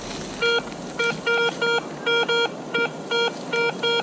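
Garrett ACE 250 metal detector beeping, signalling buried metal: about a dozen short, even beeps, two to three a second, starting about half a second in.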